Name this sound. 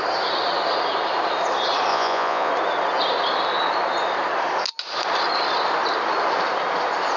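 air rifle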